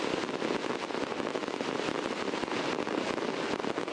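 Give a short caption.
Aerial fireworks display: a continuous, dense din of bursting shells, with frequent sharper bangs standing out all the way through.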